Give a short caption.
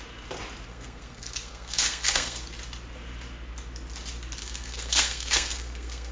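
Trading-card packs being torn open and handled.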